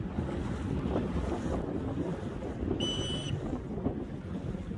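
Wind buffeting the microphone over the wash of water along a small boat's hull, with a short high beep about three seconds in.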